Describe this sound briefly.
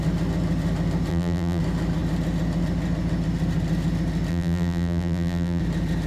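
Truck engine running steadily, heard from inside the cab.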